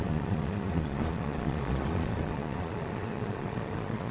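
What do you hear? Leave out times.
A car driving at steady speed, heard from inside the cabin: a low engine hum under steady road and tyre noise.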